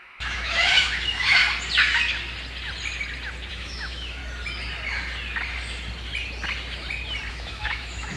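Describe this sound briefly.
Birds chirping.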